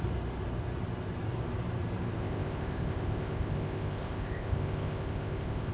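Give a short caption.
Plane Train automated people mover, a rubber-tyred car, running steadily along its tunnel guideway, heard from inside the car as a constant low rumble and hum.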